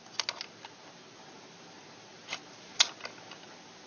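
A few light clicks and taps of a small metal precision screwdriver against the lamp's plastic base and circuit board as it is worked at the board's edge: a short cluster about half a second in, then a sharper single click about three seconds in.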